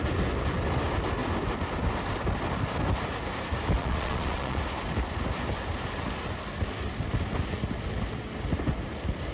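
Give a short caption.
Steady rush of road and wind noise from a moving vehicle, with no let-up.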